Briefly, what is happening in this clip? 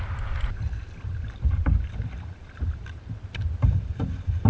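Wind buffeting the microphone of a camera mounted on a kayak, a steady low rumble. Scattered short knocks and taps come from the kayak as the angler handles a freshly caught puppy drum (redfish).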